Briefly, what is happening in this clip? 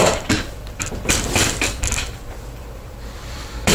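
Footsteps on a hardwood floor with handling knocks and clicks.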